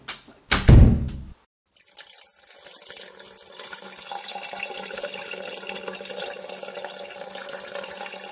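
A door thuds shut, then a steady stream of running water follows for about eight seconds and stops suddenly.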